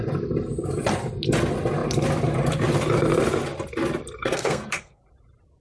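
Colander in use, with water splashing and draining through it and several sharp knocks, cutting off abruptly about four and a half seconds in.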